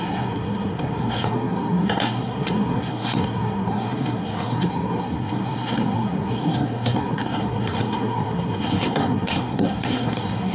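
Tarot cards being dealt from a deck and laid out on a table by hand: soft, irregular taps and slides, about one a second, as each card is drawn and set down.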